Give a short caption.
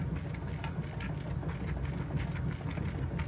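Kenmore 80 Series top-loading washing machine agitating during the wash phase of its Heavy Duty cycle. Its motor and agitator drive make a steady low hum, with many small rapid clicks over it.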